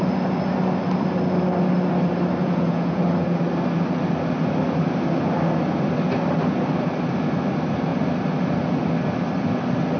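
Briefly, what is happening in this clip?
Class 180 'Adelante' diesel multiple unit running through a station under power, its underfloor diesel engines and wheels on the rails.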